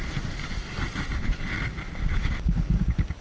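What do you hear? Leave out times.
Skis hissing and scraping over snow during a downhill run, with wind buffeting the helmet camera's microphone.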